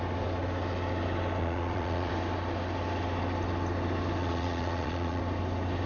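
Diesel locomotive engine running with a steady low drone as the locomotive moves slowly through the yard.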